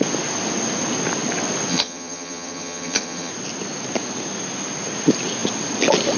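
Steady high-pitched insect chorus, with a few sharp clicks and soft knocks; the loudest click comes about two seconds in.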